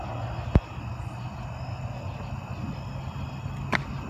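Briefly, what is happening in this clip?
Steady evening chorus of crickets and other insects.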